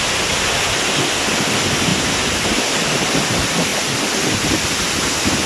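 Tall, narrow waterfall plunging into a pool: a steady rushing hiss of falling water.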